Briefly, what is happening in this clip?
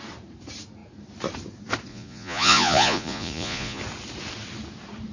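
Camera-handling and clothing rustle with scattered knocks and clicks as a person moves out of a tent.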